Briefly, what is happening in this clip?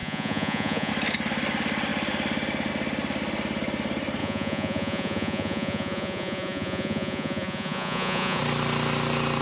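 Kohler gasoline engine of a Norwood LumberMate LM29 portable bandsaw mill running steadily as the mill saws a log.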